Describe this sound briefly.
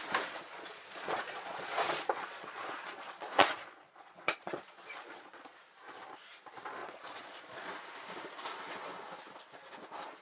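Footsteps in boots and rustling as the canvas door flap of a tent is pushed open and walked through, with a few sharp knocks along the way.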